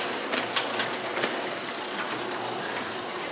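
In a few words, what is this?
ratchet wrench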